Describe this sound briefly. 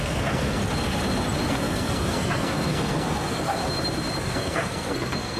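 Class 50 steam locomotive and its coaches rolling past at low speed, growing louder as it nears.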